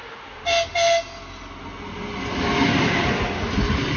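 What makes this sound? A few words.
train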